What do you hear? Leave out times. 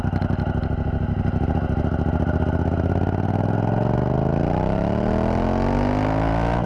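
Yamaha FZ-07's 689 cc parallel-twin running through a Ransoto aftermarket exhaust with a carbon-fibre can. It ticks over steadily at a stop.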